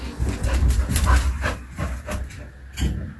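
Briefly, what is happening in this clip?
Dog panting, with quick clicks and scuffs of dogs' claws moving on a tile floor.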